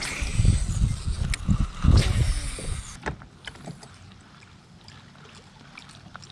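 Wind buffeting the microphone as an uneven low rumble, with a few sharp knocks, for about the first three seconds; then much quieter.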